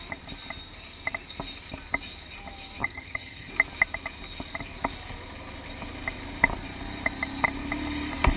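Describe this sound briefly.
BMW adventure motorcycle riding a gravel road: the engine runs under a steady low rumble, with frequent sharp knocks and clatter from the rough surface.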